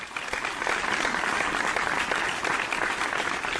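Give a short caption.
Applause: many hands clapping together.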